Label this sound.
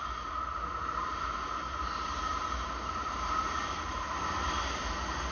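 light-rail train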